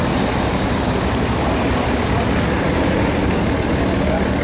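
A sand barge's diesel engine running steadily, with water churning and rushing along the hull.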